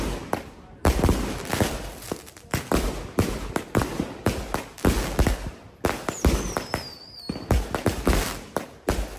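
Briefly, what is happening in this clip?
Consumer aerial firework cakes firing in rapid succession: a dense, steady run of launch thumps, bangs and crackling breaks. Several times, high whistles fall in pitch over the bangs.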